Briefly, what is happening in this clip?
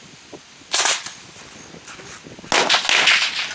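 Bottle rockets going off in quick succession.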